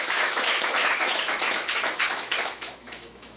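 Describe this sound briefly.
Audience applauding.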